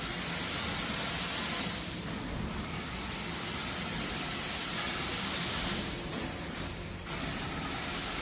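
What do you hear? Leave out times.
Machinery running on a gabion wire-mesh production line.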